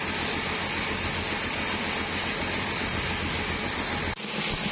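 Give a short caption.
Band sawmill running steadily, its blade cutting a teak log lengthwise.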